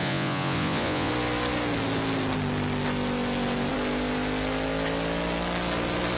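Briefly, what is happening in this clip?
Onboard sound of a racing motorcycle's engine at speed, its pitch climbing and dropping several times through the laps' straights and corners, over a constant rush of noise.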